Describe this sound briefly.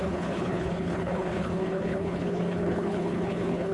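Steady drone of a fishing trawler's diesel engine and deck machinery.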